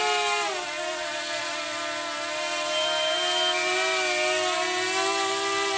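DJI Mavic Air drone with Master Airscrew propellers, its motors at full power while held in the hand against its own takeoff thrust: a loud, windy propeller whine. The pitch drops about half a second in, then slowly climbs back.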